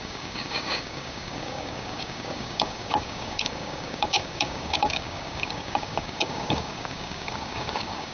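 A scatter of small, sharp clicks and taps from a screwdriver and multimeter probes working on the throttle position sensor of a quad with its engine off. About ten clicks fall in the middle of the stretch, with quiet between them.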